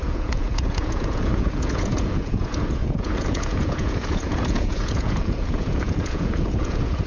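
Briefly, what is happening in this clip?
Mountain bike descending a dirt singletrack at speed: wind buffeting the action-camera microphone, tyres rolling over dirt and leaves, and the bike rattling and clicking over bumps.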